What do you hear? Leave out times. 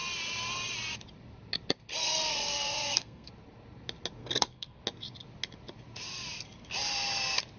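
Cordless drill-driver driving screws into plywood: two brief spurts early.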